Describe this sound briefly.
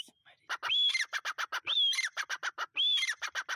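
Grey francolin calling.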